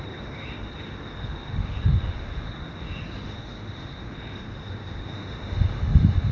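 Insects trilling steadily at one high pitch, with a few faint short chirps over it. Low buffeting on the microphone breaks in about one and a half seconds in and again near the end, the loudest sounds.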